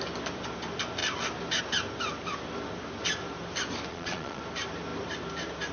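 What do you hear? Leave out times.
Magic: The Gathering cards being handled and shuffled in the hands.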